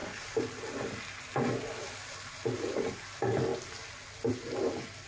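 Chicken drumsticks sizzling in masala in a frying pan as they are stirred, a utensil scraping the pan about once a second, the loudest scrape near the end.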